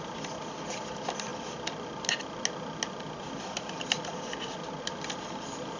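Plastic clicks and taps from a Hopper Zecter toy belt buckle being handled and turned over in the hands: a scatter of small sharp clicks, the strongest about two and three and a half seconds in, over a faint steady room hum.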